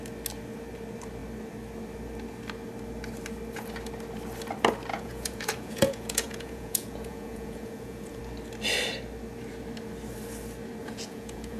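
Light handling noise: scattered small clicks and taps, most of them between about four and seven seconds in, as the white wires of a dispenser water tube heater are pushed and repositioned inside the refrigerator's plastic dispenser housing. A brief swish about nine seconds in, over a steady faint hum.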